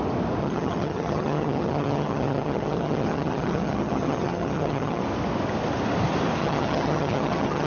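Sea surf washing against shoreline rocks, a steady rushing noise that grows a little louder near the end.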